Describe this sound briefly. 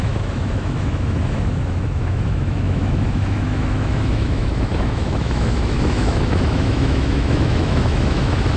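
Wind buffeting a helmet-top action camera's microphone at road speed on a BMW R1150R motorcycle, a steady low rumble, with the bike's air-cooled boxer-twin engine faintly heard beneath it at times.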